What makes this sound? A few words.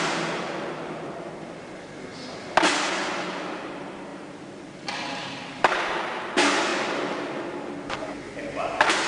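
target board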